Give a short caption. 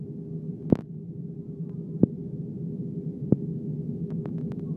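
Steady low drone of an Airbus A321 cabin in flight, heard from a window seat: engine and airflow noise with a hum. A scattering of sharp clicks and knocks cuts through it.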